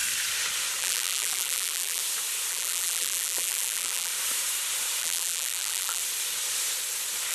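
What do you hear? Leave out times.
A metal spatula scraping and clinking against a steel wok, with short metallic rings.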